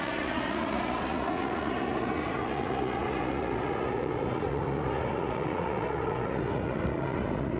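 Military display jet flying past, its engine noise a loud, steady rushing roar with a slow phasing sweep running through it.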